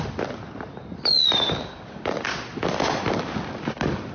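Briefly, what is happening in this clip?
Street fireworks: a steady run of firecracker bangs and pops.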